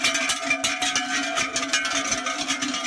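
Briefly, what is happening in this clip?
Many large cowbells worn by a herd of cattle clanging and ringing continuously, a dense jangle of overlapping strikes as the animals jostle and move.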